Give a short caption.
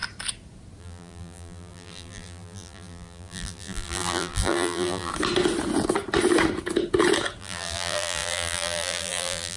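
Glossy slime mixed with foam beads being folded and squeezed by hand in a glass dish, crackling and squishing with sharp little pops and clicks.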